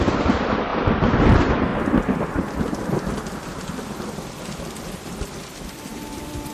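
Thunder rumbling over steady heavy rain: it breaks in suddenly, is loudest about one and a half seconds in, then slowly fades, leaving the rain.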